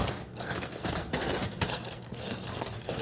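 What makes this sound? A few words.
aluminium foil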